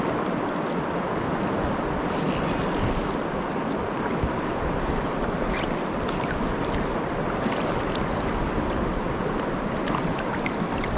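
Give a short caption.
Steady rush of a flowing river's current.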